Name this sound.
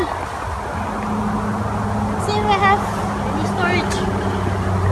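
traffic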